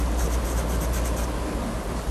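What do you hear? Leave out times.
A small paintbrush scrubbing paint onto fabric, a faint dry rubbing, shading the painted leaves.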